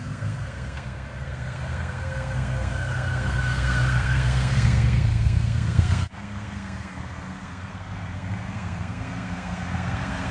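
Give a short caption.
A column of Yamaha FJR1300 sport-touring motorcycles riding past one after another, their four-cylinder engines running in a steady dense mass.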